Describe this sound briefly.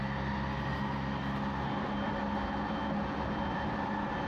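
E231 series suburban electric train standing at the platform, its onboard electrical equipment humming with several steady tones.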